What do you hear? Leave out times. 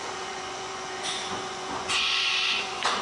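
Makino S33 vertical machining center running through its motions.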